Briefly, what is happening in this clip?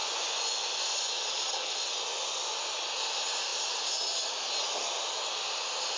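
Maktec 2000 W cut-off saw motor running steadily at full speed, its 7-inch 100-tooth aluminium-cutting blade sawing through cattle bone and meat.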